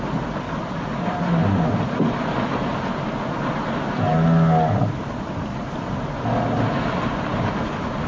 Arizona Regen Leinenknarren
Shot in the bunk of a motorboat at night in the rain. The rain rushes, the ropes creak, the boat hits the jetty once
boat, bunk, rope, rain, field-recording, water